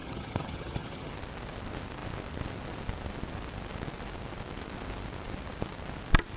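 Steady hiss of an old film soundtrack with a few faint clicks. Near the end comes a single sharp, loud knock.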